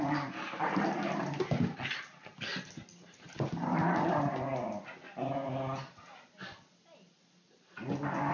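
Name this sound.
dog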